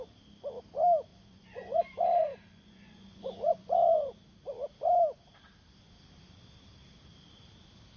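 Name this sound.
dove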